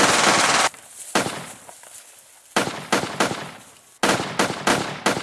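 Gunfire: a loud continuous burst for about the first second, then single shots and quick runs of shots, each with a short echoing tail.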